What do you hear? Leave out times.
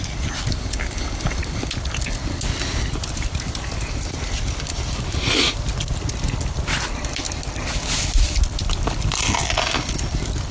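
Wood campfire crackling.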